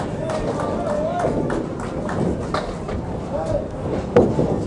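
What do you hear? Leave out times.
Indistinct voices and chatter echoing around a candlepin bowling alley.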